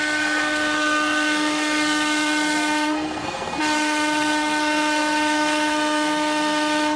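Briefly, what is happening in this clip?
Horn of Pennsylvania Railroad doodlebug railcar 4666 blowing the grade-crossing signal, long, long, short, long, very loud.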